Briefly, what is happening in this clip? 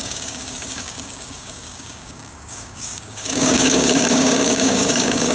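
Motorcycle rear wheel spinning freely on a stand, its non-O-ring drive chain whirring over the sprockets on ceramic wheel bearings.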